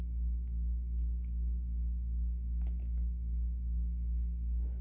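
Steady low hum, with a few faint clicks and taps from flip phones being handled and set down.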